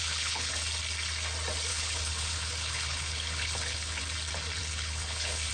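Onions, ginger-garlic paste and green chillies sizzling steadily in hot oil in a wok, being sautéed and stirred with a wooden spatula that scrapes and taps the pan now and then. A steady low hum runs underneath.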